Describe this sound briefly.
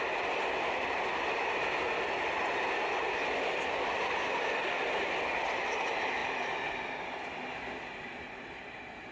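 Locomotive-hauled passenger train approaching along the platform, running past at speed and pulling away.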